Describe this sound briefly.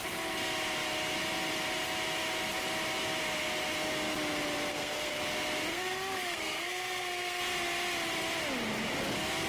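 Brushed-motor micro quadcopter's motors and propellers whining steadily in flight over a constant hiss.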